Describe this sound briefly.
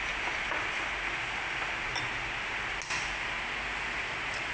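A metal spoon clinking now and then against a ceramic bowl while a mixture is stirred, in scattered single ticks at uneven intervals over a steady background hiss.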